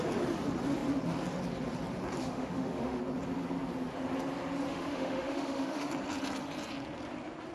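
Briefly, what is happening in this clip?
Late model stock cars' V8 engines racing past on the track. First, engine tones fall away as cars pass.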